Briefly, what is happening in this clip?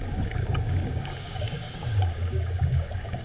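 Muffled underwater noise picked up by a camera in a waterproof housing as the diver swims along the bottom.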